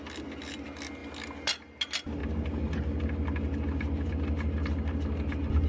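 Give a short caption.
Socket ratchet clicking in quick repeated strokes as the 16 mm bolt holding a BMW E46's AC belt tensioner is undone.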